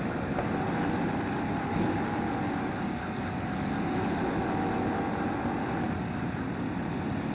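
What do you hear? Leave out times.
A pack of motorcycles riding together at low speed, heard from within the group: a steady mass of engine noise, with engine notes rising and falling gently as riders open and close the throttle.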